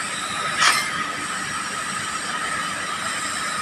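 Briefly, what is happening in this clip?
TIG (argon) welding on thin stainless steel pipe.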